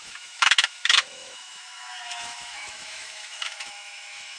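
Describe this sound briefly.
Knocks, taps and light scraping of plywood and handled objects as a plywood bottom panel is laid on the epoxied hull frame and weighted down with jugs and a clamp.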